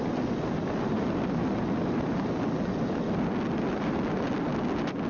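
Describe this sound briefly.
Motorcycle riding along at speed: a steady engine drone under heavy wind buffeting on the microphone.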